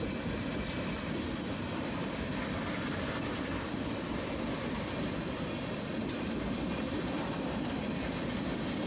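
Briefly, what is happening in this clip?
Freight train cars, tank cars and covered hoppers, rolling past at a grade crossing: a steady rumble and clickety-clack of steel wheels on the rail joints.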